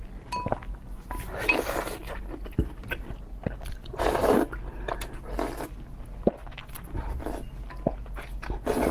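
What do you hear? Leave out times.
Close-miked eating sounds.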